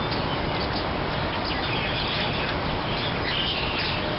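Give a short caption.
Wild birds chirping in short, scattered calls over a steady outdoor background hiss.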